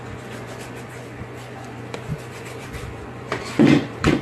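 Hands kneading and pinching a lump of clay slime: quiet rubbing and handling, then two louder handling noises about half a second apart near the end, over a low steady hum.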